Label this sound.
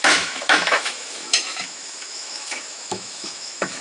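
tool strikes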